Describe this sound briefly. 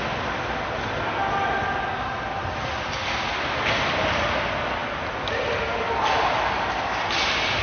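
Ice hockey play: skates scraping and carving the ice, with repeated sharp clacks and thuds of sticks and puck striking each other and the boards, and players' shouts over them.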